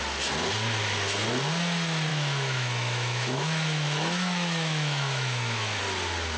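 Ford Focus 2.0-litre four-cylinder engine free-revving in neutral: the revs rise about two seconds in, ease off slightly, rise again around four seconds, then drop back toward idle near the end.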